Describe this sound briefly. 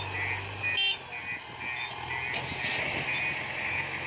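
Heavy diesel machinery running.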